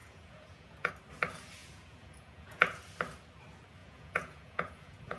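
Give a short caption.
Cleaver chopping through white beech mushrooms on a wooden cutting board: more than a dozen sharp knocks of the blade on the board, spaced irregularly.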